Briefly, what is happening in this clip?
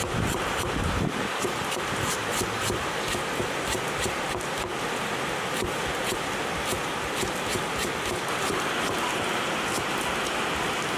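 Cleaver slicing lemongrass on a wooden chopping board.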